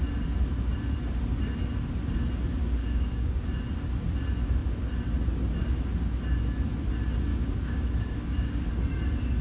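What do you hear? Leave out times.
Commuter train running between stations, heard from inside a passenger coach: a steady low rumble of wheels and running gear with a faint steady high tone above it.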